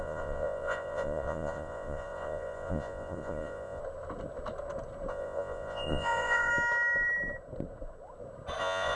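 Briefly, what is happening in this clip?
Underwater pool noise picked up by a submerged camera: a steady muffled rush full of small clicks and knocks from the players and their sticks.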